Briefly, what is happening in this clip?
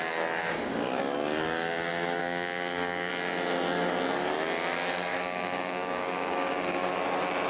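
Several stock 115cc automatic racing scooters running hard together.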